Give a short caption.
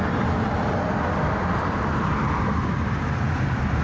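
Steady road and engine noise from inside the cabin of a moving car.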